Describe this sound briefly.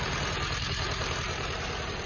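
Case VAC tractor's four-cylinder engine idling steadily.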